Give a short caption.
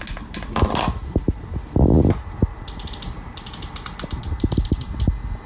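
Irregular clicks, taps and short rattles of hands handling a small mobile CB radio, its power leads and coiled microphone cord, with button presses.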